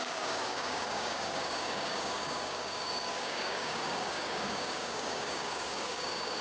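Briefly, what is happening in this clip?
Hoover Silent Energy bagged cylinder vacuum cleaner running on its turbo setting while the floor nozzle is pushed back and forth over carpet, the sound swelling and dipping with the strokes.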